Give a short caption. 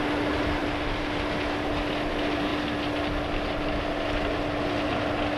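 Steady machine hum: one constant tone over an even wash of mechanical noise, with no change in speed or load.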